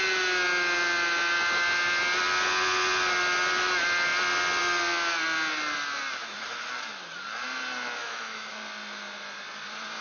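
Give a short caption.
Suzuki GSX-R 750 K8's inline-four engine running hard on track, heard from a bike-mounted camera with heavy wind rush.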